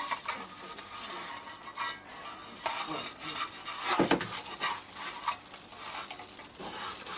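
Oil sizzling in a hot frying pan just used to pan-fry gyoza, with a sharp knock of cookware about four seconds in.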